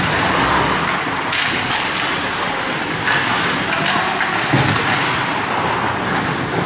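Ice hockey play: a steady scraping hiss of skates on the ice, with a few sharp knocks of sticks and puck.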